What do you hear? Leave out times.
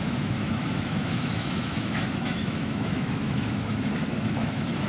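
Long freight train of covered sliding-wall wagons rolling steadily past, a continuous rumble of steel wheels on rail with clickety-clack over the rail joints.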